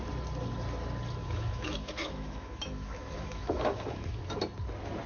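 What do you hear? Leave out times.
Metal tools and fork parts clinking and clanking at a bench vise.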